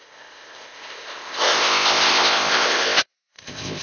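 Heavy rain pouring down: a faint hiss that swells, then a loud, even downpour from about halfway in, broken off by a short gap near the end.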